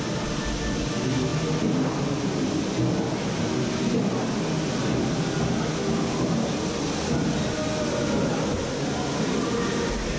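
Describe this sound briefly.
A loud, steady, train-like mechanical rumble with rattling.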